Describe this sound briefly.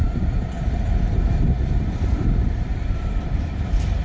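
Class 69 diesel-electric locomotive, with its EMD 12-cylinder two-stroke engine, passing at the head of a freight train.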